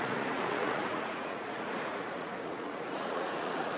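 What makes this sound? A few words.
waves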